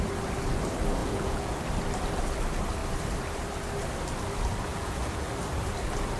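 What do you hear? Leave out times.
Steady heavy rain falling.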